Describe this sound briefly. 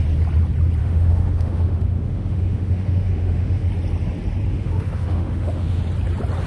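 Wind rumbling steadily on the microphone, with a broad hissing wash that swells and fades several times.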